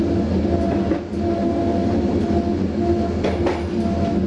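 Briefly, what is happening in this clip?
A train running on the rails: a steady heavy rumble with wheels clacking over the rail joints.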